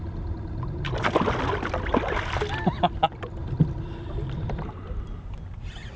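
Water splashing as a smallmouth bass is let go at the side of a boat, with the loudest splashing from about a second in for two seconds, over a steady low rumble.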